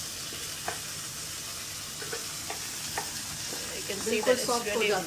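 Boiled dried white peas sizzling in a pan of spiced oil as they are stirred, with a few sharp taps of the spoon against the pan. A voice and louder knocks come in near the end.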